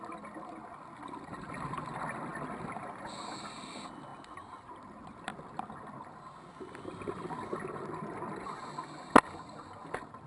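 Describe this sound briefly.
Scuba breathing underwater.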